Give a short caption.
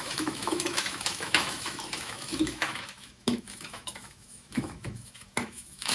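Hands squeezing and crumbling a soft, powdery block into loose powder.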